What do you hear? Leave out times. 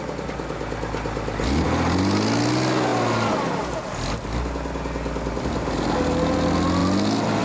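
Diesel engine of a modified 4x4 trial truck working hard in deep mud, revving up and down again and again as the driver pushes through the pit. Heavy low rumble throughout.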